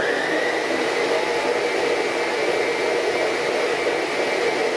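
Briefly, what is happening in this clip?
Electric stand mixer beating butter and sugar, its motor whining at a steady speed.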